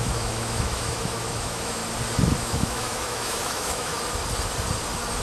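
Honeybee swarm clustered on a tree branch, buzzing as a steady low hum, with a brief low rumble about two seconds in.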